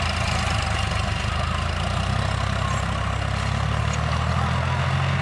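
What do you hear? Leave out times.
Sonalika diesel tractor engine running steadily under load while pulling a rotavator (rotary tiller) through the soil.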